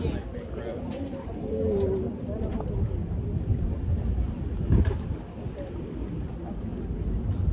Soundscapes > Urban
Cars Recorded on August 31st at the RoosRoast cafe on Rosewood St, Ann Arbor, MI. Recorded on iPhone 13 mini. Dog leashes audible at various points.
cafe, conversation, dogs